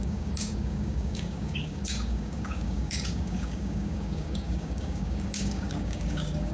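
Close-up eating sounds of a mussel being worked out of its shell at the mouth: scattered short, wet clicks and smacks, about a dozen, at irregular intervals over a steady low hum.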